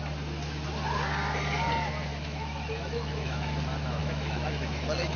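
A steady low engine drone runs without change, under the talking and calling of a crowd of onlookers.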